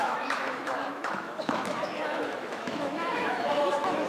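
Indoor basketball game: a few sharp thuds of the ball and feet on the hardwood court, over faint background chatter from spectators.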